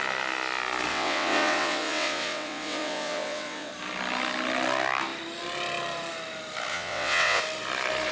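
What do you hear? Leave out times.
Electric 700-size RC helicopter in flight.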